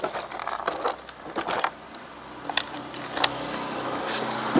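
Scattered clicks and knocks of small metal parts and tools being handled on a scooter, with a louder clatter near the end. A steady low hum comes up about halfway through and carries on under the clatter.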